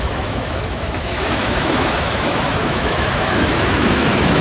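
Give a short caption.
Small waves breaking and washing up a sandy shore, swelling and ebbing with each wave, with wind buffeting the microphone.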